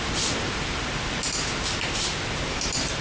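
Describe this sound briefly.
Computer mouse clicking: faint, sharp, irregularly spaced clicks, some in quick pairs, over a low steady room hiss.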